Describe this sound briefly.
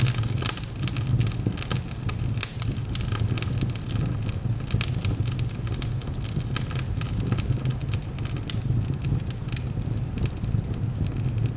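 Wood fire burning in an open fireplace: logs crackling with dense, irregular pops and snaps, a few louder than the rest, over a low steady rumble.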